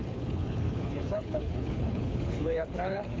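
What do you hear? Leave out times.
Loud, steady low rumble of outdoor noise, with people's voices speaking briefly a few times.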